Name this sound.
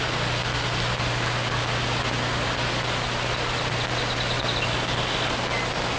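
background noise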